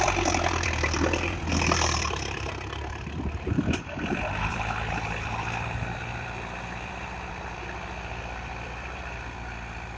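Sonalika Sikander 750 tractor's diesel engine running steadily while it pulls a 13-tine cultivator through soil. It is loudest for the first couple of seconds as it passes close by, then settles to a steady, fainter hum as it pulls away.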